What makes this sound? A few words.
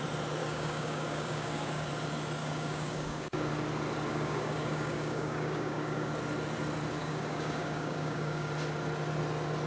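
machine hum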